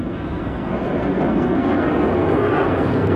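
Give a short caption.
Jet fighter engine noise overhead, including a twin-engine F-15.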